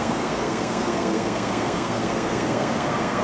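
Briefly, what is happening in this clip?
Eight-car Meitetsu 3700 and 3500 series electric train pulling out of an underground station platform and passing close by. The wheels run loudly on the rails, and the motor whine rises in pitch as the train gathers speed.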